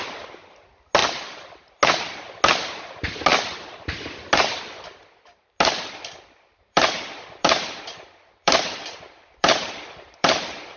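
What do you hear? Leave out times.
Rapid competition gunfire: dozens of pistol shots in quick pairs and strings, with short pauses.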